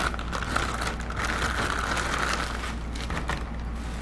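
Wig packaging crinkling and rustling in irregular bursts as it is handled and opened.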